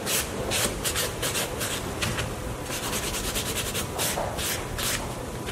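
White nail buffer block rubbed back and forth over a gel fingernail, mattifying and shaping it: a row of short rubbing strokes, about two or three a second, coming faster for a moment near the middle.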